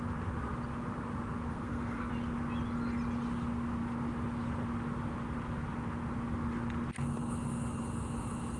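Steady outdoor background rumble with a constant low hum through it, and a few faint high chirps about one and a half to three and a half seconds in.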